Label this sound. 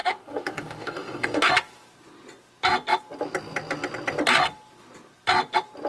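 sewing machine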